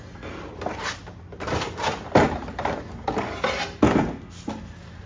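Rigid black plastic packaging trays being handled: rustling and creaking plastic, with two sharp knocks about 2 and 3.7 seconds in as the trays are tilted off a wooden turntable and set down on a table.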